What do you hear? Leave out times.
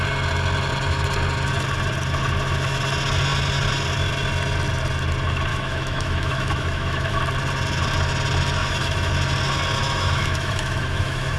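Snowmobile engine running steadily under way.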